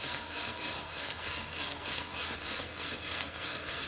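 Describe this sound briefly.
Restored Stuart model beam engine running smoothly on compressed air.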